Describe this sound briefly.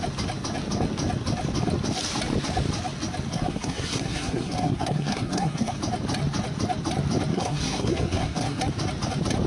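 Small wooden fishing boat's engine running steadily.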